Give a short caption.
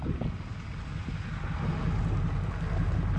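Ford F-450's Power Stroke diesel engine running at low revs as the truck crawls off-road.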